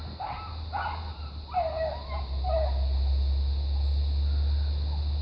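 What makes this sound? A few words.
dog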